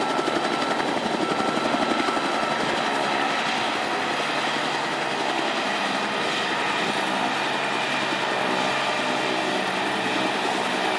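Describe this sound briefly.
Bell 47 piston helicopter flying in low and setting down, its rotor chopping steadily over the engine.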